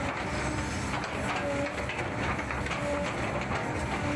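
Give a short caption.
A 20-ton-class hydraulic excavator's diesel engine and hydraulics running hard, heard from the cab, as the boom and bucket work.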